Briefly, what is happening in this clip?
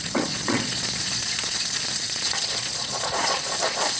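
Margarine sizzling in a non-stick frying pan as a hot dog bun toasts in it. After a cut comes louder, crackling frying as shrimp cook in the hot fat.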